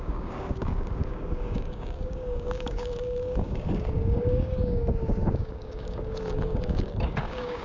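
Onewheel GT-S electric hub motor whining while being ridden, its pitch wavering up and down as the speed changes, over wind buffeting the microphone and tyre rumble; a brief gust of wind noise near the end.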